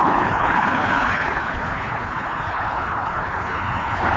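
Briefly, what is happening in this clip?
Boeing 777-300ER's twin GE90 turbofans running at taxi power as the airliner rolls slowly along the runway. A steady jet whine over a low rumble.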